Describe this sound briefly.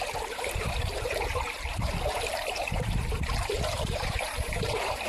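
Shallow stream water running over a rock ledge, a steady trickling babble.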